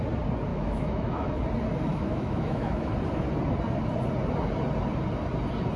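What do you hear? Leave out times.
Bombardier Movia C951 metro train running between stations, heard inside the passenger car: a steady rumble of wheels and running gear.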